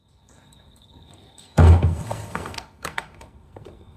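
A Stihl 036 chainsaw set down on a wooden workbench with one heavy thunk about two seconds in, followed by a few light knocks and clicks as it is handled.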